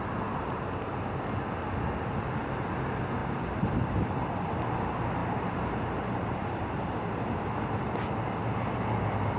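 Steady road traffic noise: an even low rumble and hiss with no distinct events.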